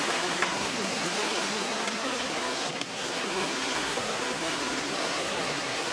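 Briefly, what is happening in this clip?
Steady rush of surf and churning wake water, with wind buffeting the microphone.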